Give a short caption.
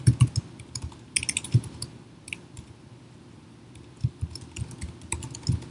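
Typing on a computer keyboard: irregular key clicks.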